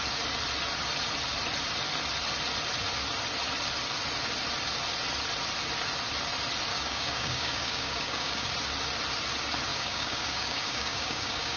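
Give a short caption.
Small pieces of chicken frying in oil in a non-stick pan: a steady, even sizzle.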